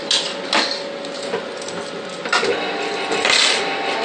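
Countertop electric can opener: a few clicks and knocks as the tin is set in and the lever pressed down, then the motor runs from a little before the middle, turning the tin as it cuts the lid.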